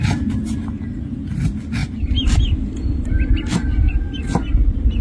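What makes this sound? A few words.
chicken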